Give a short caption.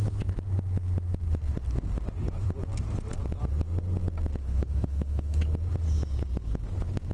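Lancia Delta heard from inside the cabin while driving: a steady low rumble of engine and road noise.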